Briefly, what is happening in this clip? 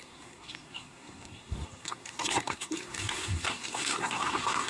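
A hand groping and splashing in shallow muddy water.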